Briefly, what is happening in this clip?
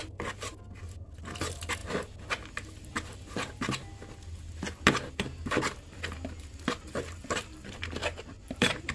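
A small mason's trowel scraping and knocking against the inside of a plastic bucket while wet cement mortar is mixed by hand.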